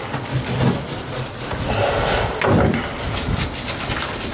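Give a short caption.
Gel coat being worked onto a fiberglass boat hull with a brush: irregular dabbing taps and rubbing strokes.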